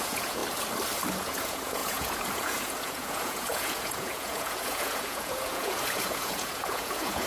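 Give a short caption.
Shallow stream rushing over stones.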